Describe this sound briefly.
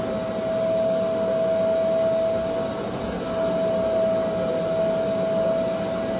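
LG canister vacuum cleaner running steadily with a constant high motor whine while it sucks over a tiled floor.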